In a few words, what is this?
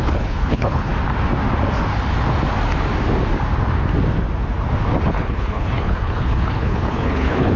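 car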